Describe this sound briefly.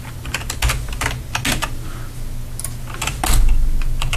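Typing on a computer keyboard.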